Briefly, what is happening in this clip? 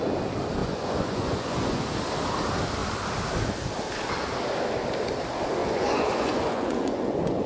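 Ocean surf washing and breaking over shallow sand in a steady rush, with wind buffeting the microphone.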